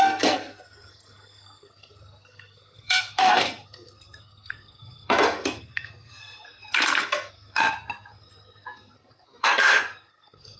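Small steel saucepan being handled on a steel stovetop while lumps of jaggery go into it, heard as sharp metal clanks and clinks in pairs and short clusters every two seconds or so, over a faint low hum.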